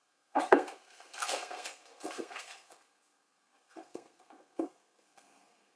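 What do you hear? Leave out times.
Long shrink-wrapped cardboard boxes being handled and moved on a wooden table.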